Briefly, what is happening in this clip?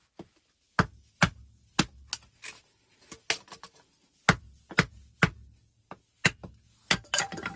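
Dry split kindling sticks clacking and knocking against each other and the stone floor as they are handled and laid out, in irregular sharp knocks with some heavier thuds.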